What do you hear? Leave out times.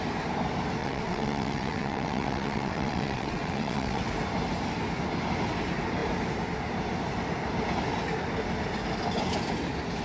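An electric-hauled Indian Railways express, ICF coaches, passing close at speed.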